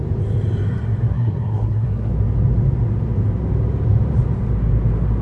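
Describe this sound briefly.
Car driving on a road: a steady low rumble of engine and tyres.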